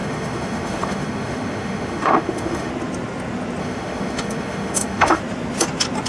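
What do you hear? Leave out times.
Scattered sharp clicks and taps of a screwdriver working the small screws that hold the heating element in a Hakko 802 desoldering handpiece, and of the handpiece being handled, over a faint steady hum.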